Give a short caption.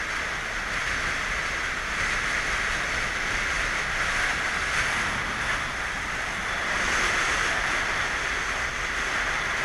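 Steady rushing of wind over a bicycle camera's microphone, mixed with tyre noise on asphalt, while coasting downhill. The rush swells a little now and then.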